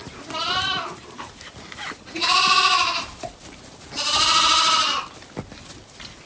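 Zwartbles lambs bleating at bottle-feeding time: three wavering bleats about two seconds apart, the first short and quieter, the last the longest. A few faint taps follow near the end.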